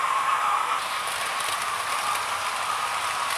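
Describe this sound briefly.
Several OO gauge model trains running fast around a layout: a steady whirring hum of their electric motors and wheels on the track.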